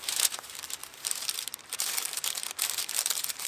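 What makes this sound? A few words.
paper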